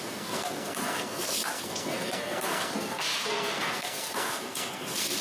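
Long metal spatula scraping and knocking against a large metal kadai as a big batch of brinjal fry is stirred, in irregular strokes.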